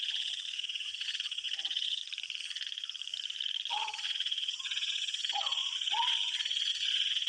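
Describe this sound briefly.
Jungle frog chorus at night: many frogs giving short, falling croaks again and again, over a dense, steady high-pitched chorus.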